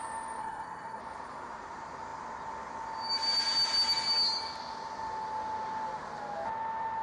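Czech class 460 electric multiple unit standing at the platform, giving off a steady high electrical whine. About three seconds in, a louder burst of hiss with a high squeal lasts about a second.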